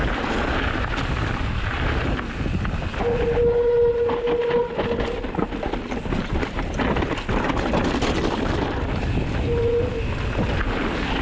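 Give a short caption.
Wind buffeting an action camera's microphone on a fast mountain-bike descent, with the tyres rolling over dirt, leaves and rocks and the bike rattling.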